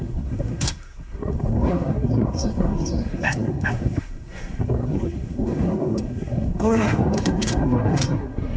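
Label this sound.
footsteps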